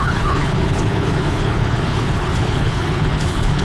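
Car engine and tyre/road noise heard from inside the cabin while driving at speed, a steady low drone.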